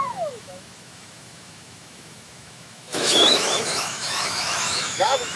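Pair of RC drag cars making a pass: a sudden burst of high-pitched motor whine and tyre noise starts about two and a half seconds in and carries on. There is a short falling vocal sound near the start.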